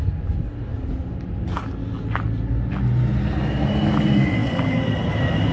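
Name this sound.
engine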